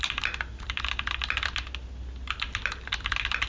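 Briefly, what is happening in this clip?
Continuous fast typing on a Keychron Q4 60% aluminium mechanical keyboard with tactile Gateron G Pro Brown switches and Keychron OSA double-shot PBT keycaps, unmodded: a dense run of keystroke clacks, broken by a few short pauses.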